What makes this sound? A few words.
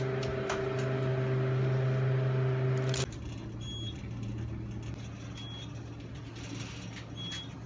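elevator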